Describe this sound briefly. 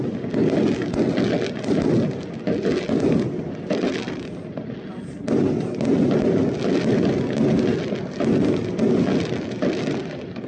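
Fireworks display: rapid volleys of aerial shell bursts and crackling.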